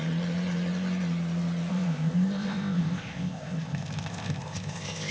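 Supercar engine running steadily, its pitch rising briefly about two and a half seconds in and dropping back.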